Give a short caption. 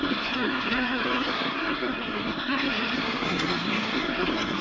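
Steam locomotives, tank engines and a 2-8-2, working hard as a heavy passenger train climbs away from a station with a banking engine pushing.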